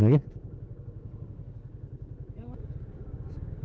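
Yamaha motorcycle engine running steadily at low riding speed, a fast even pulsing rumble heard from the rider's seat.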